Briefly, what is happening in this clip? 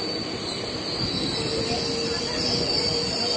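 Passenger express train running at speed, heard from aboard a coach: a steady rumble of wheels on rail.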